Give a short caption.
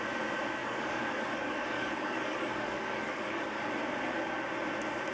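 Steady mechanical hum with a few thin steady whining tones over it, from a machine such as a motor or fan running without change.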